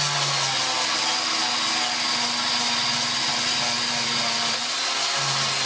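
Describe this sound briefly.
Electric angle grinder running continuously with an abrasive disc pressed against saw-blade steel, grinding off rust. The motor's whine dips in pitch and recovers several times.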